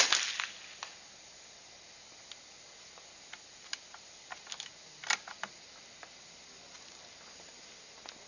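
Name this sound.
rifle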